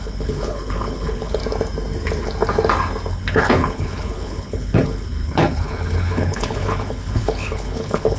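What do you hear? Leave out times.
Wooden spoon stirring thick nihari stew in a stainless steel pot.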